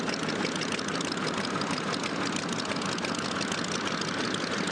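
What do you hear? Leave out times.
Original WWII Sakae 31 14-cylinder twin-row radial engine of an A6M5 Zero running steadily at low, taxiing power, propeller turning, with a fast, even pulsing.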